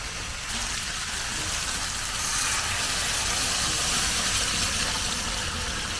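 Water poured from a mug into a hot frying pan of fried onions and tomato sauce, hissing and sizzling as it hits the pan. The hiss swells about a second in and keeps going as the sauce comes back to a bubble.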